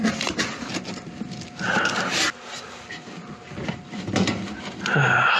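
A man breathing out heavily near the microphone, twice, the second breath louder and with a low voiced edge, like a sigh or grunt. Small clicks and taps come from a hand handling the heater-element wire terminals.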